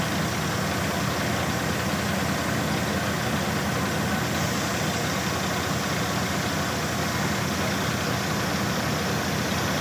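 Surjeet paddy thresher running steadily, driven by a Massey Ferguson 1035 DI three-cylinder diesel tractor, as rice straw is fed into it. The engine's low drone lies under the constant noise of the threshing drum.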